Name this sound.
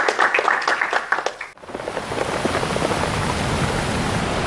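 applause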